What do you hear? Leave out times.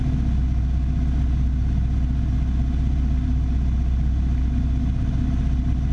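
Piper Warrior III's four-cylinder Lycoming engine and propeller running steadily, a constant low drone.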